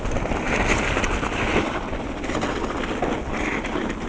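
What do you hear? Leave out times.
Mountain bike riding down a snow-covered trail: the tyres hiss and crunch through snow and the bike rattles over bumps.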